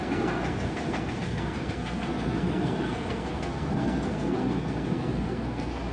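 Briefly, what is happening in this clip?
Boeing 737-800's CFM56-7B turbofan engines at climb power just after takeoff: a steady jet rumble as the airliner climbs away.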